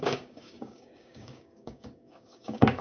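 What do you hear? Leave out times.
A deck of tarot cards being shuffled by hand: soft, scattered slides and taps of the cards.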